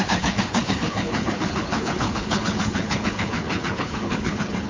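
Train running, with a fast, even beat of about six strokes a second, growing a little fainter toward the end.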